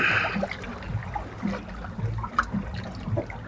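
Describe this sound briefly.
Seawater sloshing and trickling among concrete breakwater blocks.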